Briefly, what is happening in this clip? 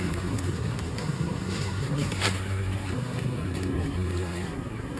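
Road traffic passing.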